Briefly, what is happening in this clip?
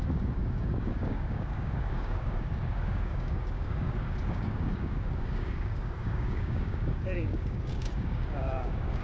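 Steady wind rushing over the microphone of a camera on a moving bicycle, with traffic noise from the causeway road alongside.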